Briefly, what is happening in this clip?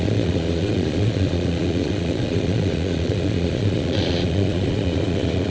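Steady rush of airflow over a glider's canopy, heard inside the cockpit in engineless gliding flight.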